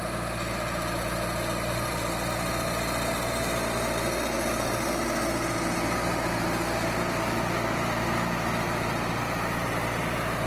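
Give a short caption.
Preet 7549 tractor's diesel engine running steadily under load as it pulls a mounted mouldboard plough through the soil.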